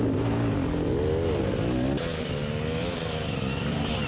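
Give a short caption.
Enduro dirt bike engine revving up and down over and over, with clattering and scraping knocks in between.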